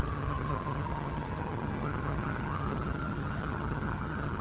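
Emergency-vehicle siren in a slow wail, its pitch sliding down, that switches about halfway through to quicker up-and-down sweeps. Steady city traffic rumbles underneath.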